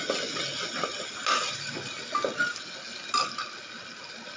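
Metal spoon stirring and scraping a frying masala with grated potato in an aluminium pot, over a low sizzle. The spoon clinks sharply against the pot about one and a half seconds in and again near three and a half seconds, with a few lighter knocks between.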